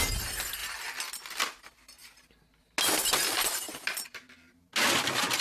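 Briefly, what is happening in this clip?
Stiff clear plastic blister packaging crinkling and crackling as it is pried and torn open. Scattered small crackles come first.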